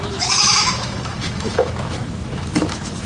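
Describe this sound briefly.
Sheep bleating.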